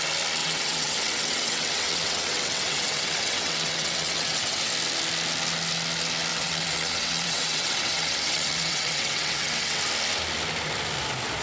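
Minneapolis-Moline tractor engine running hard under load as it pulls a weight-transfer sled, a loud, steady engine note that shifts a little near the end.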